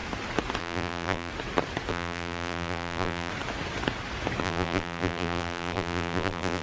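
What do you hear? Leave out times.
Steady rain falling through trees onto leaves and a path.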